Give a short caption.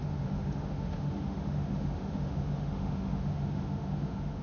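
Steady low mechanical hum with a few held low tones, unchanging throughout.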